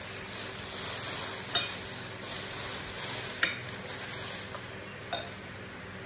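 Metal spoon and fork stirring and scraping in a ceramic plate, with three sharp clinks of the cutlery on the plate, over a steady background hiss and low hum.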